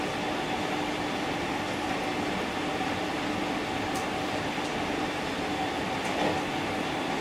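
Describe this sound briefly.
Running sound of a JR Central 313 series 1100-subseries electric train: a steady rumble of wheels on rail with a constant electrical hum, and a few faint knocks from the track.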